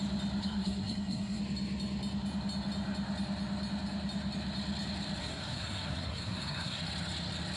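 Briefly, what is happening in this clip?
Freight train's diesel locomotives running past at a level crossing.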